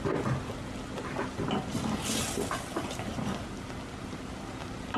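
Wooden spoon stirring coconut milk and curry paste in a stainless steel pot, knocking against the pot a few times, loudest about half a second in and again near the end, with a brief scrape between.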